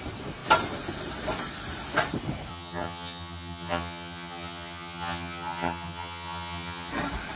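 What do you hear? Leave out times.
Steam locomotive bell ringing in steady, evenly spaced strokes.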